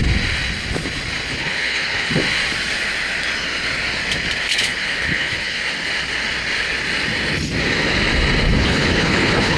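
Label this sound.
wind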